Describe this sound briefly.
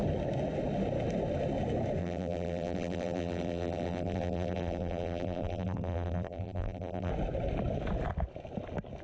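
Muffled underwater noise picked up by a camera in its waterproof housing: a steady low rumble with everything above it cut off.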